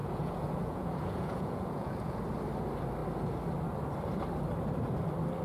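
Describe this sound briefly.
Wind on the microphone over a low, steady engine drone from a passing general cargo ship.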